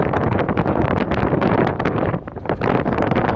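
Wind buffeting the microphone: a dense, gusting rush that drops briefly about two and a half seconds in.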